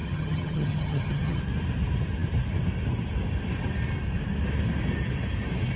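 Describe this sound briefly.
Freight train tank cars rolling past with a steady low rumble of wheels on rail.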